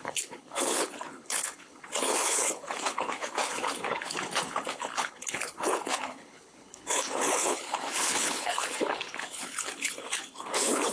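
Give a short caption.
Slurping and chewing of wide, slippery starch-sheet noodles in sauce: repeated wet slurps and mouth smacks in irregular bursts, with short pauses.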